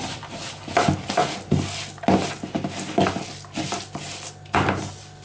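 Wooden spoon mashing and stirring butter into powdered sugar in a bowl, with irregular knocks and scrapes of the spoon against the bowl. Near the end it switches to a steady hiss of a wire whisk stirring the hot cocoa mixture in a pot.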